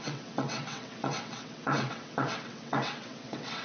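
Red pencil scratching across paper in short, quick strokes, crossing out entries on a printed list, about two strokes a second; faint.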